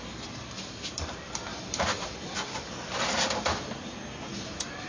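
Scattered clicks and light knocks as test-probe leads and a plastic LED tester box are handled on a TV's sheet-metal backlight panel, with a short rustle and a sharp click about three and a half seconds in.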